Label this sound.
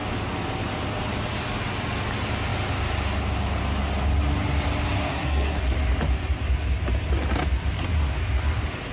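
siren speaker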